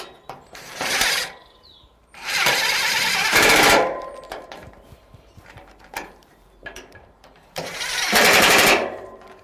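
Cordless impact driver running bolts into an aluminium pergola frame in several short bursts: the motor spins, then the tool hammers rapidly as each bolt tightens down.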